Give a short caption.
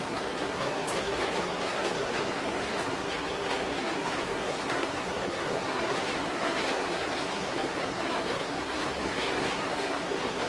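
Steady rain falling on forest foliage, an even hiss, with a few sharper drop ticks.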